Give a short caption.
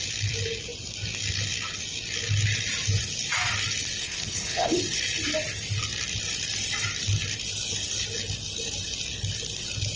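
Stick-welding arc crackling and hissing steadily as a bead is run on a steel pipe joint.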